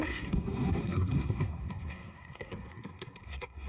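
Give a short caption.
A metal pick scraping and prying at the plastic lock pin of a relay's socket in a car fuse box.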